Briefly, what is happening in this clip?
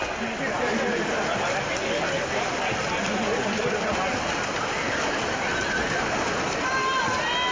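Crowd of spectators shouting and cheering, mixed with water splashing from swimmers racing freestyle.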